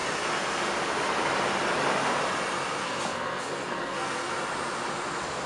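Kelderman air-ride suspension on a Ford F350 inflating its front airbags to raise the truck, a steady hiss of air rushing in.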